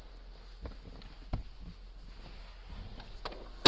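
Manual third-row seat of a Mercedes-Benz GLE being pulled upright by hand: a few faint clicks and knocks, then one loud, sharp clunk just before the end as the seatback locks into place.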